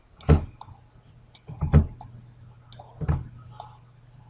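Computer mouse clicking: three louder clicks about a second and a half apart, with lighter ticks between them. A faint steady low hum comes in about two seconds in.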